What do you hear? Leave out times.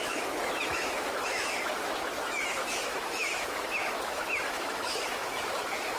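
Forest stream rushing over mossy boulders in a steady wash, with birds chirping repeatedly over it.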